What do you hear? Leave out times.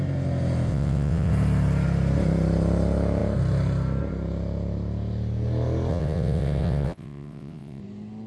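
Sport motorcycle engines passing through road bends, their pitch rising and falling as the riders roll on and off the throttle and change gear.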